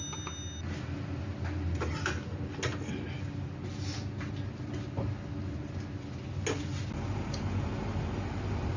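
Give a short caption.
A metal serving spoon scraping and knocking against a stainless steel pot and a ceramic plate as chicken in tomato sauce is dished out, heard as scattered clicks over a low kitchen hum.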